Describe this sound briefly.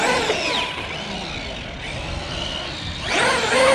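Traxxas X-Maxx electric RC monster truck's brushless motor and drivetrain whining through two bursts of throttle, the pitch rising and falling with each. The gear noise sounds a little tight on this brand-new truck.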